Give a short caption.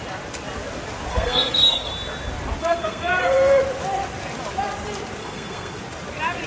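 Shouts from coaches and spectators around a water polo game, too distant to make out as words, over the constant wash of the pool.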